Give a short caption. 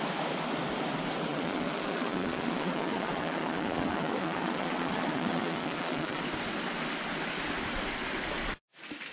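Small rocky creek spilling over a cascade into a pool: a steady rush and splash of running water.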